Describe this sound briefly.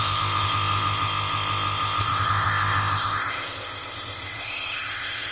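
T-blade hair trimmer running with a steady buzz as it cuts short hair.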